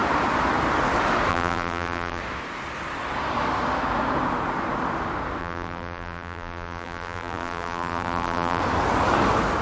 Lemsdorfer Weg, Magdeburg, Germany - Traffic in highway underpass
Recorded with a Tascam DR-07, cold weather, rush hour traffic.
Sachsen-Anhalt, Deutschland, 3 December, 15:30